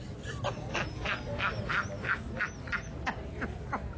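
Stifled laughter held in behind a hand: an even run of short, sharp bursts, about three a second.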